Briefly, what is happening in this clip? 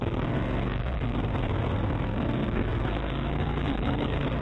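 Kawasaki Brute Force 750 ATV's V-twin engine running loud and steady while riding a trail, its pitch wavering up and down with the throttle.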